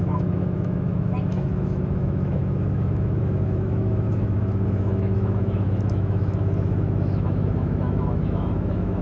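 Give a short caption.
Running sound heard inside the cabin of a diesel limited express train under way: a steady low engine drone with wheel and rail noise.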